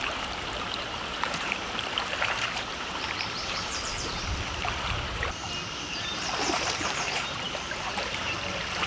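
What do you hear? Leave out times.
River current rushing steadily around a wading angler, with occasional splashes as a hooked trout is played and netted. A steady high drone of periodical (17-year) cicadas runs underneath.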